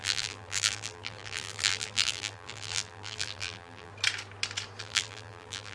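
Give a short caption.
Plastic toy robot parts clicking and rattling as the Speedor car from the DX Engine-Oh set is handled and transformed, its leg joints snapping into place in many quick, irregular clicks. A steady low hum runs underneath.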